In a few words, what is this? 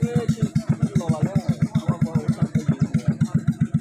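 boat engine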